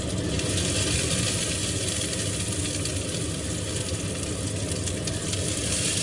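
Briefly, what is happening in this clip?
Food sizzling in a covered stainless steel pot on the hob, over a steady low hum.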